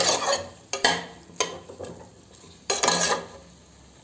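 A spatula stirring and scraping chicken pieces frying in butter across the base of a pressure cooker, in four separate strokes.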